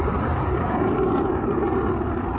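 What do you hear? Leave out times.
Fighter jet's engine noise as it flies high overhead.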